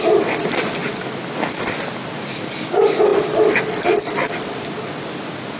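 Dog making short, faint vocal sounds several times while playing with a rooster, with brief scuffs about four seconds in as it lunges on the dirt.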